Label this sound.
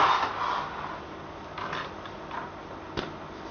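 cloth wiping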